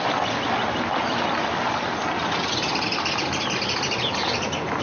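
Outdoor ambience: a steady rush of traffic noise with small birds chirping over it, the chirping growing busier in the second half.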